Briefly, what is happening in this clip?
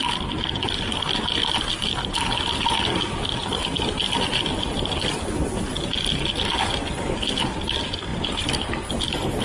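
Mountain bike riding fast down a dirt singletrack, heard from a handlebar-mounted camera: steady rumble of tyres on dirt, with the bike rattling and knocking over bumps and an intermittent high-pitched buzz.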